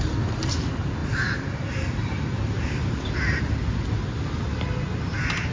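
Short, harsh animal calls, three of them about two seconds apart, over a steady low rumble.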